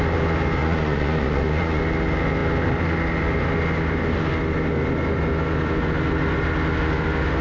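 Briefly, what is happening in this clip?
Ski-Doo Expedition Xtreme snowmobile running under way along a trail, its engine held at a steady speed with track noise.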